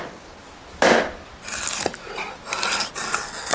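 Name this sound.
drawknife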